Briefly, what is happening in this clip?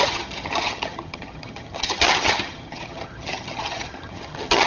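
Packaged goods being handled off a store shelf and a shopping cart moving, heard as a few scattered short knocks and rustles of packaging over faint store background.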